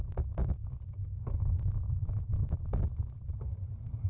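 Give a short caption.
Bicycle being ridden over a rough towpath surface: a steady low rumble from the tyres and the shaking bike, with frequent irregular sharp clicks and rattles as it jolts over bumps.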